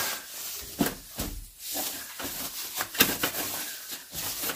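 Irregular knocks, clicks and rattles of hand work as a part is worked loose and pulled out, with sharper knocks about a second in and again a little after three seconds.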